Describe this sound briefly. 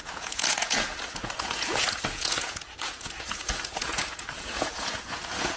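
Pink plastic bubble mailer being torn open and handled by hand.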